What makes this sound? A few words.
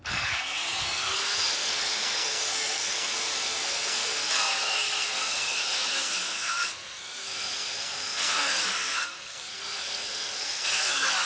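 circular saw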